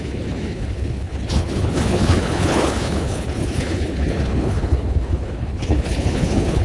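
Small waves breaking and washing up a sandy beach, with wind rumbling on the microphone. The wash swells up about a second in, and again near the end.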